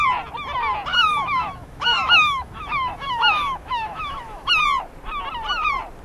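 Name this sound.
tern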